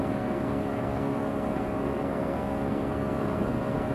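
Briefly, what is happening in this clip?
Powered paraglider's engine and propeller running steadily in flight, a constant droning tone over a rush of noise.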